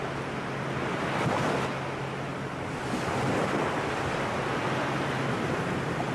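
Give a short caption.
Wind rushing over the microphone, swelling louder in several gusts, over a faint low hum.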